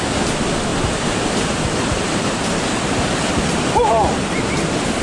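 Waterfall pouring into a rock pool: a steady, loud rush of falling water.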